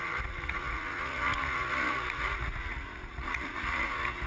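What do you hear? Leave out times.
Dirt bike engine running as the bike rides, its pitch rising and falling with the throttle.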